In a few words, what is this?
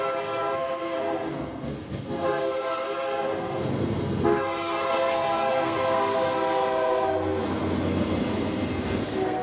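train horn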